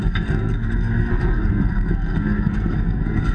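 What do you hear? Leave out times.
Peugeot 106 S16 Group A rally car's 1.6-litre 16-valve four-cylinder engine running hard, heard from inside the cabin.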